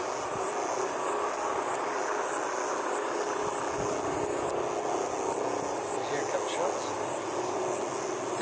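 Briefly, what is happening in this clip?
Steady, rapidly pulsing high-pitched chirring of insects in the tussock, with a faint low drone of distant helicopters underneath.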